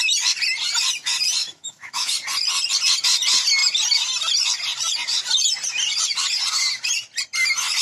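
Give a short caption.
A large flock of rainbow lorikeets screeching and chattering all at once while feeding, a loud, dense, unbroken din with only momentary dips.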